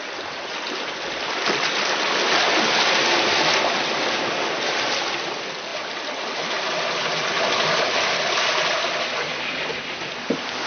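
Sea water rushing and splashing along the hull of a sailing yacht under way, swelling and easing with the waves, with one light knock near the end.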